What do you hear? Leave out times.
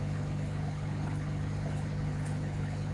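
Aquarium air pump and tank equipment running with a steady low hum, air bubbling into the water.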